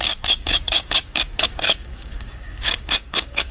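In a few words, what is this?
clinking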